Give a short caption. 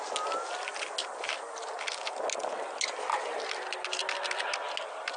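Scattered sharp clicks and clinks of hand tools being picked up and set down.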